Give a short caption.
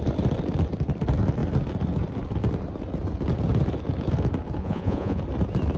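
Fireworks display firing a rapid barrage.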